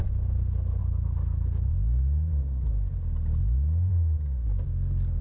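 Suzuki Escudo's engine idling, then revved up and let fall twice in quick succession. A sharp click sounds shortly after the start and another near the end.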